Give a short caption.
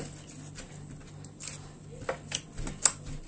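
Clear, rubbery slime being squeezed and kneaded by hand, giving irregular wet clicks and pops.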